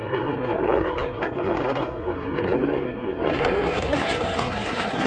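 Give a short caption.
F-16 fighter jet flying past overhead.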